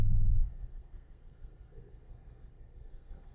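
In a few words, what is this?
room tone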